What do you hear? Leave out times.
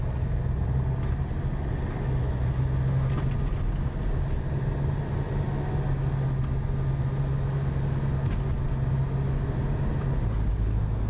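Renault Espace IV's 2.0 dCi four-cylinder diesel engine idling steadily, heard from inside the cabin.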